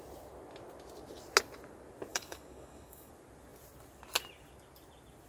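A few sharp, short clicks over a faint, steady low background; the loudest comes about a second in, a cluster follows shortly after, and one more comes near the end.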